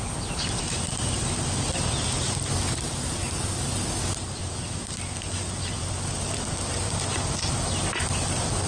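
Wood fire crackling, with scattered sharp pops and one louder crack about eight seconds in.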